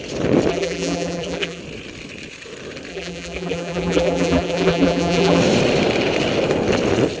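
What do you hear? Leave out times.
Mountain bike riding fast down a wet dirt forest trail, picked up by a helmet-mounted camera: steady rough tyre noise on the dirt with the bike rattling over bumps.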